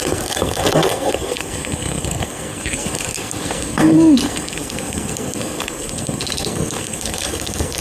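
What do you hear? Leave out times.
Wheel pizza cutter rolling through a homemade pizza's crust against a wooden board: crunching, crackling cuts in several bouts with pauses between.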